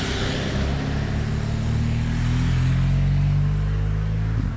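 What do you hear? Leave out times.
A motor vehicle's engine on the road.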